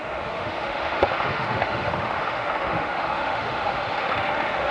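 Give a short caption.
Rally car engine approaching from a distance along the stage.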